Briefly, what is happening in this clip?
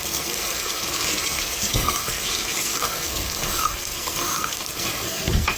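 Minced meat and spinach sizzling in oil in an aluminium pot as it is stirred with a wooden spatula.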